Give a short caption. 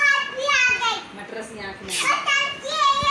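A young girl's high-pitched voice, in several bursts.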